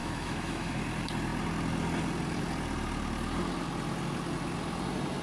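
JCB backhoe loader's diesel engine running steadily, its pitch shifting slightly midway as the machine works. A brief sharp click about a second in.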